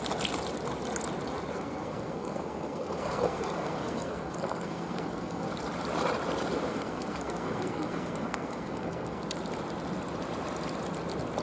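Steady wash of seawater at a rocky shore, with light trickling and faint ticks, swelling gently a couple of times.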